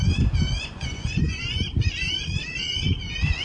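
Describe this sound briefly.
Young magpies giving begging calls.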